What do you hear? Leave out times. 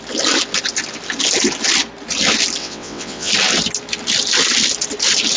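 Thin clear plastic bag crinkling and rustling in irregular bursts as hands pull it off a full-size football helmet.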